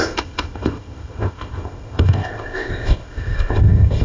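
Clicks and knocks of a camera being handled and repositioned, followed by a few soft low thuds.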